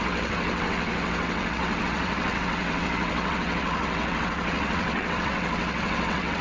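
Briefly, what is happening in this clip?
Electric walk-behind concrete floor grinder running steadily, its disc grinding a concrete floor.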